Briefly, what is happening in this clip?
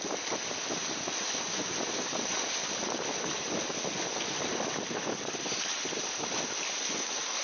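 Water rushing and spraying off a sailing catamaran's hull at speed: a steady hiss of spray with constant small splashes and crackles.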